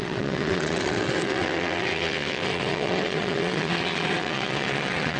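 A vehicle's engine running at a steady pitch while riding along a road, with road and wind noise.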